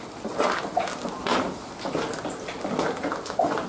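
Footsteps scuffing and crunching on a gritty concrete floor, irregular, with a sharper click about one and a half seconds in.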